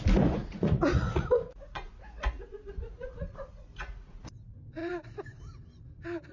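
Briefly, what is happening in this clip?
People laughing in several short bouts, with a noisy stretch and abrupt breaks between them.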